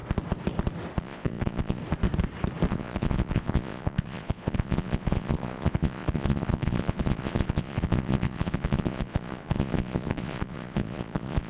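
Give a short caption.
Firecrackers going off on the ground in a rapid, continuous run of loud bangs and crackles.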